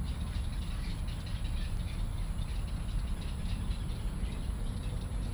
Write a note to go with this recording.
The Ecological Pool in the centre of Daan Forest Park, in the Park, Bird calls, Doing clapping motion, Environmental Traffic Sound, Hot weather